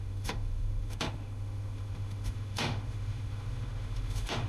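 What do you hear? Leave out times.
Large kitchen knife chopping vegetables on a plastic cutting board.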